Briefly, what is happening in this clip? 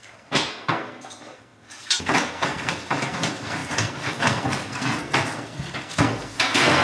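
Dog food being handled in a stainless steel bowl: dry kibble rattling and clinking against the metal, with a plastic bag of soft food rustling as it is squeezed out.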